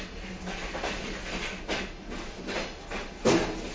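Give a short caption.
Passenger railway car rolling into a station, heard from inside by the door. Its wheels knock irregularly over rail joints and points above a steady low rumble.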